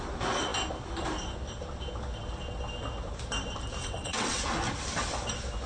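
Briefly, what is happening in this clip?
A metal baking sheet of empty half-pint glass canning jars is handled out of the oven, the jars clinking faintly against each other and the tray.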